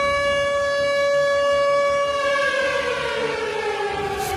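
Siren sounding one steady tone, then winding down, its pitch falling through the last two seconds.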